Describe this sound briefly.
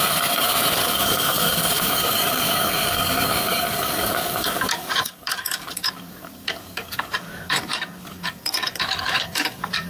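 Boiler blowdown valve on a 5-inch gauge live-steam locomotive blowing boiler water out at about 30 psi into a container.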